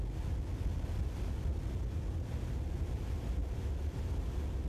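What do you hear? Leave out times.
Light single-engine propeller airplane in flight.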